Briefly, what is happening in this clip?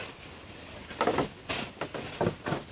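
Insects trilling steadily in a high, pulsing chorus, with scattered soft rustles and crunches.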